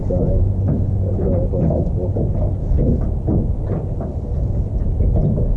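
Wind rumbling on the camera's microphone, with a steady low hum underneath that fades out about two and a half seconds in.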